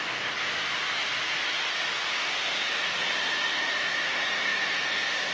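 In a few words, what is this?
hair styler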